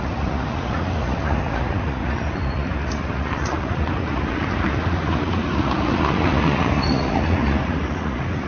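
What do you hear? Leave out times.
City street traffic noise with a TTC Flexity Outlook streetcar running away along the rails.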